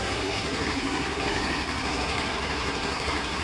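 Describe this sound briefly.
Single-cylinder stationary diesel engine of a generator set running steadily with a fast, even knocking beat.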